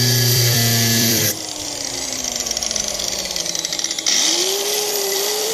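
Electric angle grinder running at full speed against rusted sheet steel, switched off about a second in so its whine falls away as the disc spins down. Near the end it is started again and its pitch rises as it winds back up to speed.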